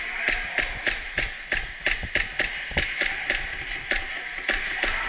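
Airsoft BBs being fired at the player's position: a steady string of sharp clicks and cracks, about four a second, as BBs strike the barricades and walls around him.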